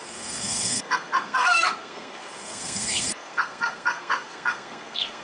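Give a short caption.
A chicken clucking in short runs of quick calls. Each run comes after a rising hiss that cuts off sharply.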